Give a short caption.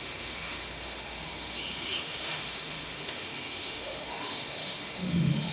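Pet cockatiels chirping faintly and often.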